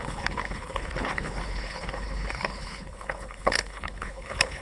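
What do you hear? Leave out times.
Mountain bike rolling over gravel and rough tarmac: a steady rumble of tyre noise and wind on the microphone, with frequent sharp clicks and rattles as the bike jolts over bumps.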